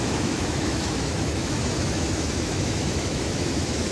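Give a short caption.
Rough sea surf breaking and washing over rocks below a pier, a steady rushing noise, with wind buffeting the microphone.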